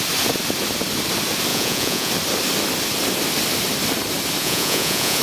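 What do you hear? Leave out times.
Loud, steady rush of whitewater pouring over a river weir, the river running high from a dam release.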